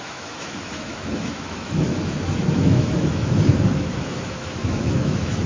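Thunder rumbling over steady rain. The rumble builds from about a second in, is loudest around the middle, swells once more, then dies away near the end, leaving the rain hiss.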